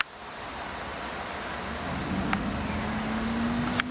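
A car driving along the street: a steady engine hum comes in about halfway through and holds its pitch over a steady hiss. There are a few sharp clicks.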